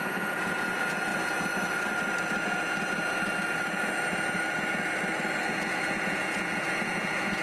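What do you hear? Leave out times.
Model train running past.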